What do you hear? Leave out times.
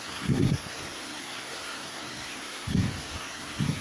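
Steady fan-like hiss with scattered soft, low thumps.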